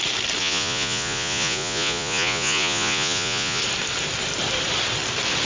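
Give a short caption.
Hand mister spraying water into a glass terrarium in several short hissing bursts, with water pattering on the glass and leaves.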